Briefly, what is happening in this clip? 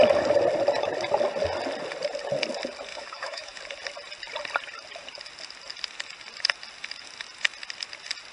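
Underwater sound picked up by a camera at the reef: water rushing and gurgling past in three swells.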